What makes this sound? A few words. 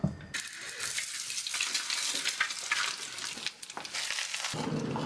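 frying pan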